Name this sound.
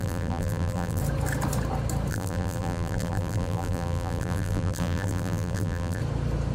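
wire handling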